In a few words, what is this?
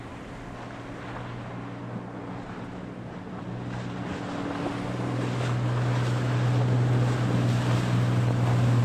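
motorboat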